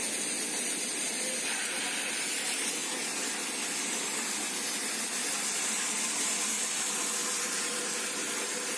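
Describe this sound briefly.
Keshar Extrusion CPVC pulveriser running steadily while grinding CPVC chips, together with its blower and vibrating screen: a loud, even, unbroken industrial din.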